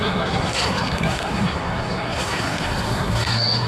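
Outdoor ambience with a steady low hum, faint thin high bird calls, and one short scuff or footstep about a second in as a disc is thrown.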